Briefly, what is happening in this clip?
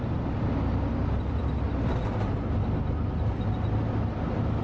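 Cabin sound of a 2012 Gillig low-floor hybrid bus under way: the Cummins ISL9 diesel and Voith DIWAhybrid drivetrain running with a loud steady rumble, the engine note shifting in pitch. A few short knocks and rattles stand out along the way.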